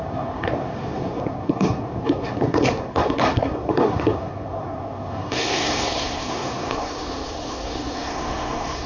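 Hard plastic seed boxes clacking and knocking against each other as they are lifted out of a plastic storage case, several sharp clicks over a few seconds. Then, about five and a half seconds in, a steady hiss of a garden hose spray nozzle watering soil.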